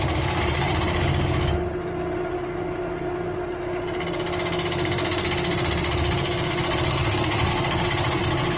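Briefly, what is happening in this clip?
A wood lathe runs with a steady motor hum while a bowl gouge cuts across the face of a spinning spalted-log blank, flattening it. The rough cutting noise comes and goes as the tool moves.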